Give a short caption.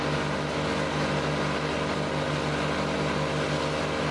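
Tractor-mounted Jansen BX-62RS wood chipper running steadily off the tractor.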